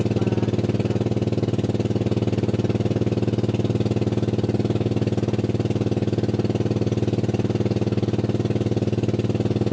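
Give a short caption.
Inboard engine of a motorized bangka running steadily while the boat is under way: a constant low drone that does not change in pitch or loudness.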